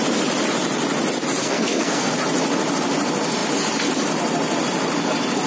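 Steady engine noise of construction machinery running during a concrete slab casting, with no clear rhythm or change.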